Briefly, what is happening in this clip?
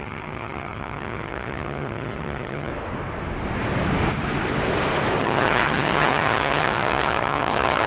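Jet airliner's engines: a steady rushing noise that slowly grows louder.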